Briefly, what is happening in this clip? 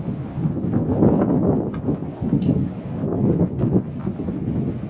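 Strong, gusty wind buffeting the microphone: a low, rough noise that swells and fades in surges.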